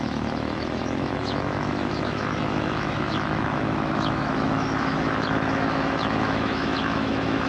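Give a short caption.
Cessna 172P Skyhawk's four-cylinder piston engine and propeller running at low power.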